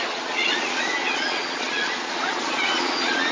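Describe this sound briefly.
Small birds chirping in short, scattered calls over a steady outdoor hiss.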